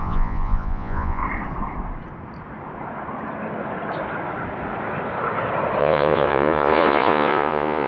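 Jet airliner engines, rising to a peak about six and a half seconds in as the aircraft passes, then easing slightly. Wind buffets the microphone at the start.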